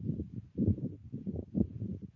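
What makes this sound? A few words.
keyboard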